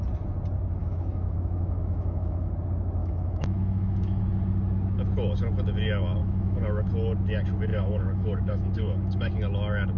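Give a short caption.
Cabin drone of a Nissan Y62 Patrol's 5.6-litre V8 pulling on light throttle up a slight hill at about 90 km/h, heard from inside the cabin.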